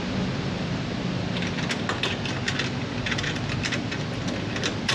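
V-band exhaust clamp being worked onto the pipe flanges: light metal clicks and clinks, scattered at first and coming more often from about one and a half seconds in, over a steady low hum.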